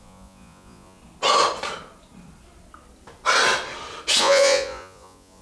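A man's loud, breathy gasps: three sharp breaths, the last drawn out with a little voice in it, like a shocked 'ah'.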